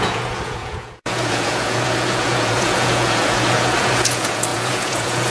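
Scrambled eggs and hash browns sizzling as they fry in a large skillet. The sizzle fades and cuts out briefly about a second in, then comes back steady, with a few light clicks of a spatula against the pan near the end.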